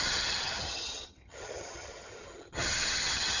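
A man breathing deeply in demonstration of chest-only breathing, working the intercostal muscles with the diaphragm held still. A long loud breath fades over about a second and a half, then comes a quieter breath, then another loud one from about two and a half seconds in.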